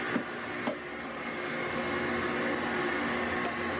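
Vacuum cleaner running steadily with a whining motor tone, its hose nozzle worked along wooden shelves, with a couple of light knocks in the first second.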